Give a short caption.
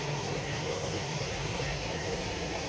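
Hawker Sea Fury T20's Bristol Centaurus radial engine running steadily in flight, heard from inside the cockpit as a constant loud drone mixed with a rushing hiss.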